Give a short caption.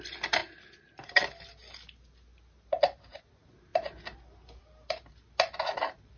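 A series of short, faint scrapes and crinkles: a thin stick scraping poured paint off the rim of a flexible plastic measuring cup held in a gloved hand.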